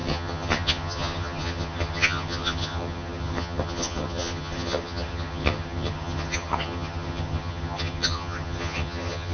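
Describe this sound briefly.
Close-miked chewing and biting of a chopstick-fed stir-fry of pork slices and potato, with wet mouth noises and scattered sharp clicks at irregular intervals, over a low steady hum.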